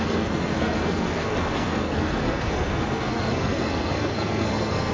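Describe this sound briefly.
High-pressure car-wash wand spraying with a steady hiss. A mobile phone rings over it.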